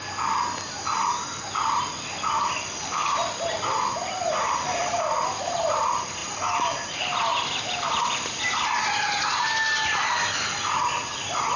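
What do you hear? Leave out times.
Birds calling.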